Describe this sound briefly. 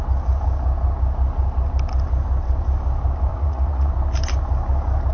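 PKP class S200 diesel locomotive, with a ČKD six-cylinder diesel engine, working hard as it starts a heavy container train away. The engine gives a deep, steady, throbbing beat that grows slightly louder as the locomotive comes closer.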